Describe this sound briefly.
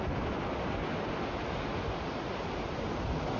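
Ocean surf breaking and washing onto a beach.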